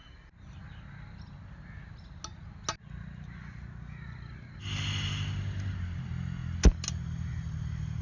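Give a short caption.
Bird calls over a steady low rumble.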